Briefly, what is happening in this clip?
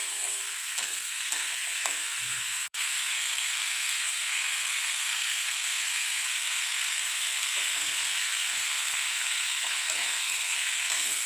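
Onions sizzling quietly in hot oil.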